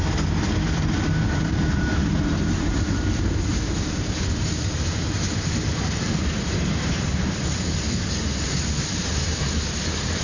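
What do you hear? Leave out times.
A diesel-hauled freight train passing.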